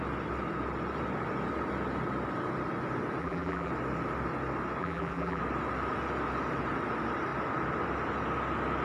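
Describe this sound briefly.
Motorcycle riding at speed, heard from the rider's seat: a steady mix of engine, tyre and wind noise with a faint steady whine.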